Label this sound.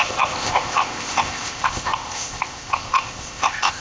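chicken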